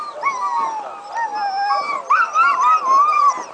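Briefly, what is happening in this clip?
A chorus of sled dogs howling and yipping together, many rising and falling howls overlapping.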